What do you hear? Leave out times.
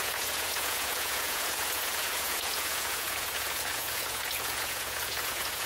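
Steady rain falling, an even hiss with scattered sharp ticks of drops striking close by.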